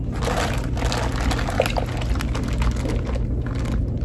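Chopped green peppers and pineapple with their juice tipped out of a plastic bag into a slow cooker crock over pork roasts, the juice pouring and the pieces dropping in.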